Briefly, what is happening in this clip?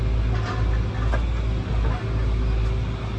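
Excavator's diesel engine running steadily, with occasional sharp knocks over it.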